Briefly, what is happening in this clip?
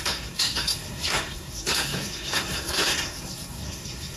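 Metal kitchenware clattering.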